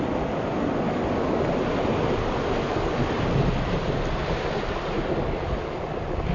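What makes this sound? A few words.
water splashing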